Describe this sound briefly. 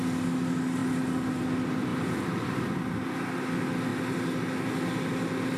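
John Deere combine harvester running steadily while cutting wheat: a continuous engine drone mixed with the rush of the threshing machinery.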